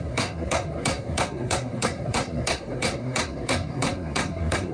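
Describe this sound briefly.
Cross-peen hammer striking a red-hot steel spatula handle on an anvil to texture it.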